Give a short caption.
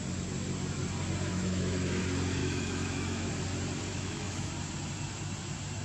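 Steady low mechanical hum, like a running motor, under a faint even hiss.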